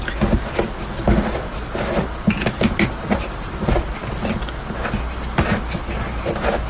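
Pliers turning a metal hanger bolt into a wooden candlestick by hand: faint scattered clicks and short scrapes, with one sharper click about two and a half seconds in.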